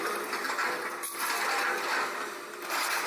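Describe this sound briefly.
Scrap metal clattering and clanking without a break as pieces are handled and dropped, with the steady hum of an excavator engine underneath.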